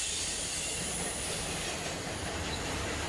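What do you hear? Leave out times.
Freight cars of an intermodal train carrying highway trailers rolling past close by, with a steady rumble and clatter of steel wheels on rail.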